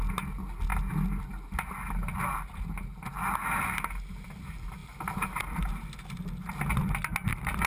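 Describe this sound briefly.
Water rushing and splashing along the hull of a Laser 4000 sailing dinghy under way, with a low rumble on the boat-mounted microphone.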